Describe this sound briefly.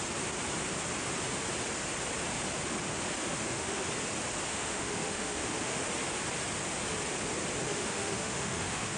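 Wind rushing over a skydiver's helmet-mounted camera microphone in freefall: a steady, unbroken noise with a strong high hiss.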